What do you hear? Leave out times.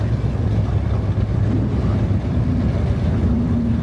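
Loud racing engine running steadily.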